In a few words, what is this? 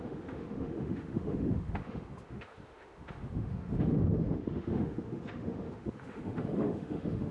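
wind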